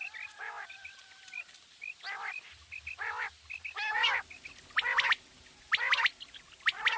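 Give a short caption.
Caged quail calling over and over.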